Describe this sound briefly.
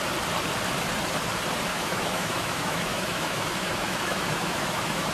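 A small stepped garden cascade, with water tumbling over rock ledges and splashing down a rocky stream bed in a steady, unchanging rush.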